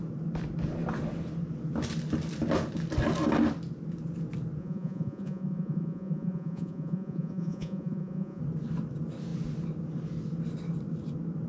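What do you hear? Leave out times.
Small plastic and metal drone parts and hand tools being handled on a tabletop.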